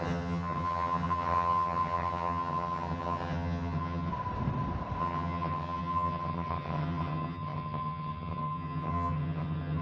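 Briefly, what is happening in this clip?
Boeing 777 airliner landing and rolling out on the runway: a loud, steady low rumble from its twin turbofan engines.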